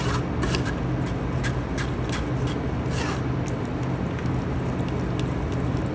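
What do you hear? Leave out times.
A metal ladle scraping against a stainless steel mesh strainer as thick vegetable purée is pushed through it, giving irregular short scrapes and taps. A steady low hum runs underneath.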